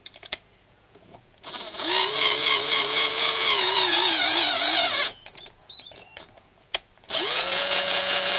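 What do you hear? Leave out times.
Electric drill running in four short bursts, boring into the cross-threaded exhaust bolt holes of an HPI Baja cylinder head so they can be tapped for 6mm bolts. The motor whine spins up and winds down with each burst, its pitch wavering under load.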